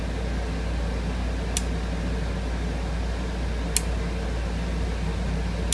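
Z-axis homing limit switch on a desktop CNC machine clicking four times, about two seconds apart, as it is pressed and released by hand, over a faint steady low hum. The switch is working and registering after a Grbl v1.1 pin fix.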